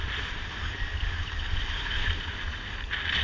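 Skis hissing and scraping over groomed snow through turns, with wind buffeting the action camera's microphone as a low rumble; the scraping swells sharply near the end.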